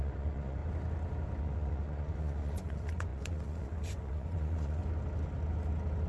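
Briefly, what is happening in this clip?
Fishing boat's engine running at a steady idle: a constant low hum.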